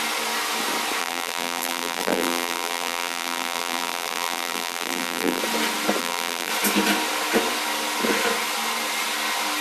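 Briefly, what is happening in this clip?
Ceiling fan running with a steady hum and hiss, with scattered light knocks and taps.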